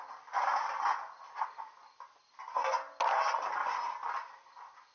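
Thin sheet-metal hood panels of a patio heater scraping and clanking against each other as they are fitted together by hand, with a sharp clank about three seconds in that rings briefly.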